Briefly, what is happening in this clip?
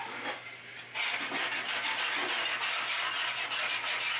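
Hand sanding the rusty painted sheet-metal cover of an old air conditioner condenser.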